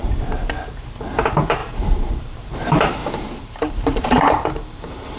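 Light clicks and rustles of a fuel line and fuel filter being worked into a Husqvarna 550XP chainsaw's plastic fuel tank, the loudest knocks about two and a half and four seconds in.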